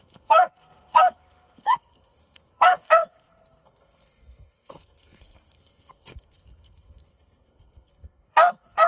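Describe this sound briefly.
A young beagle giving tongue alone on a rabbit's track, a sign she is on the scent.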